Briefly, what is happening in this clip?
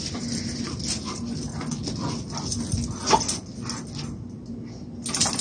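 Two dogs scuffling and growling at each other.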